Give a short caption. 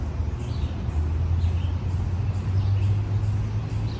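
Outdoor ambience: faint bird chirps now and then over a steady low rumble.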